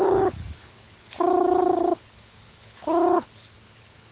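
A person's voice calling the chickens to feed: three held calls at a steady pitch, the last one shorter.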